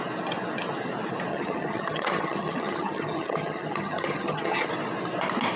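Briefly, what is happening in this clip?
Sharp clicks and taps as a plastic cornstarch jar and a straw are handled, over a steady hiss.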